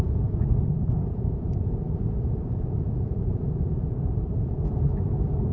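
Steady road and tyre noise inside a Tesla's cabin at highway speed, about 70 mph, with no engine note.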